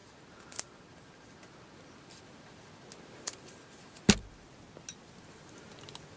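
Sparse small clicks and knocks as the electric spinning wheel's flyer shaft and flyer arms are handled and fitted together, with one louder knock a little past halfway.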